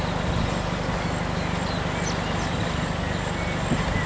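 Steady outdoor background noise with a few faint, short bird chirps scattered through it.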